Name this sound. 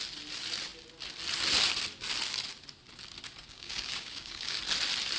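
plastic bag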